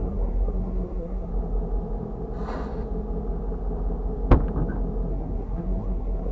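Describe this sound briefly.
An engine idling with a steady low hum.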